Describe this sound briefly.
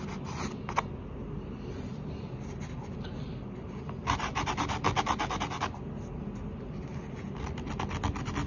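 A pen or pencil-like drawing tool scratching across paper in runs of quick strokes with short pauses between them, over a low steady hum.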